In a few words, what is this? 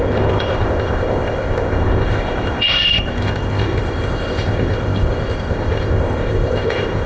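vehicle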